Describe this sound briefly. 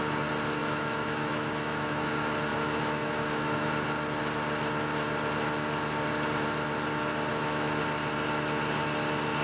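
Vertical milling machine running steadily as a small 0.094-inch end mill climb-mills the back side of a narrow slot.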